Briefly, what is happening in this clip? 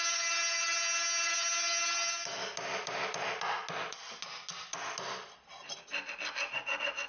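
Small rotary tool with a conical abrasive stone grinding rust off a steel buckle tongue.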